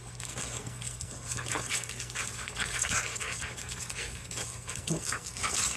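A dog panting while chewing and tugging at a thick frayed rope, with irregular short sharp noises of the rope being bitten and worked; the loudest comes near the end.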